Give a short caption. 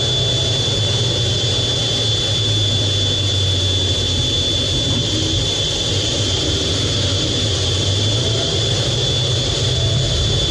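F/A-18 jet engines heard from inside the cockpit: a steady rumble with a constant high whine over it.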